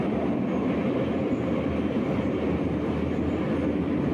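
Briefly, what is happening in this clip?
Metro train running at speed through a tunnel, heard from inside the carriage: a steady, loud rumble of wheels on rail.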